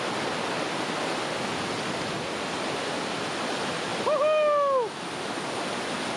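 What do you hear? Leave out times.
Steady rush of white water pouring down a small, forceful waterfall over rocks.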